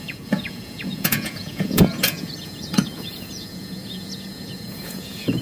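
Songbirds singing, nightingales among them: short chirps, whistles and trills. A loud sharp click comes about one and a half seconds in, with a few lighter clicks around it.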